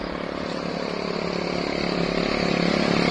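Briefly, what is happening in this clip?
A motor vehicle passes by.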